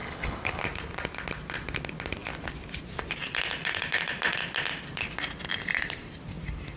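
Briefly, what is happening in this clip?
Fingernails tapping and scratching on a small metal Vaseline Lip Therapy tin held close to the microphone: a quick, uneven run of small clicks.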